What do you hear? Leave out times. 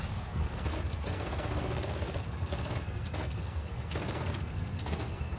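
Continuous rapid gunfire and bangs of blank-firing weapons and pyrotechnics in a staged battle, over a steady low rumble.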